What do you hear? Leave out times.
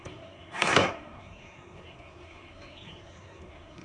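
A steel scribe scratching layout lines through dye on a metal bar, guided by a speed square: a few short scrapes and light taps of tool on metal.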